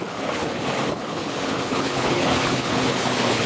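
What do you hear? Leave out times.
Yamaha 90 hp two-stroke tiller outboard running the boat at speed, its note climbing slowly as it pulls up through the revs, with wind and rushing water behind it. Later the pitch drops as the boat slows.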